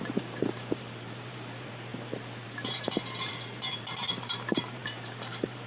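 Small loose pieces of glass rattling and clinking inside the outer glass envelope of a Brinks 175-watt mercury vapor bulb as it is turned over in the hand: a few faint knocks, then from about halfway through a quick run of tinkling clinks. The rattle is the sign of broken glass loose inside the bulb.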